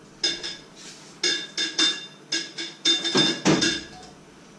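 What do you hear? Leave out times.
Pots, pans and dishes being handled, clattering and clinking against each other with some ringing metal clinks. The clatter comes in several bursts with short quiet gaps between them.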